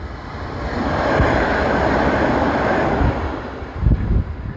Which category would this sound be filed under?
Soundscapes > Urban